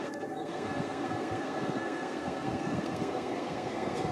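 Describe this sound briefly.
Electric passenger train running at the station: a steady rumble with a thin, high-pitched whine held over it.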